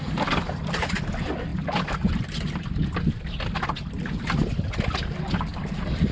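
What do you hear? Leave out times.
Steady low rumble of wind and sea around an outrigger fishing boat, with scattered light knocks and clinks from plates on the deck as people eat.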